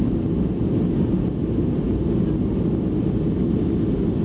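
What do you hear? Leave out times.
Steady, deep cabin noise of a Boeing 757's two turbofan engines at takeoff thrust, heard from inside the cabin as the jet lifts off and climbs.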